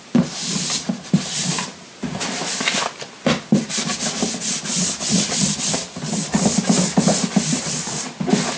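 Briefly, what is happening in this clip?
Hands rubbing and smoothing a freshly glued paper sheet down onto thin cardboard.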